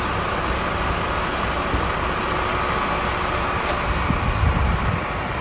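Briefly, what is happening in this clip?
Fire truck's engine running steadily at idle.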